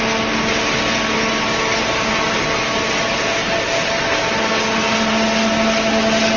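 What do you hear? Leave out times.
Horizontal hydraulic paper baler and its plant running: a steady mechanical hum with several held tones over a noisy rush.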